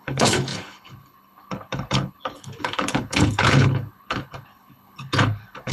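Irregular clicks, knocks and thumps of hardware handled on a workbench: a debug card pulled out of an Asus H61 motherboard's expansion slot, and the board and its cables moved about. A faint steady tone runs underneath.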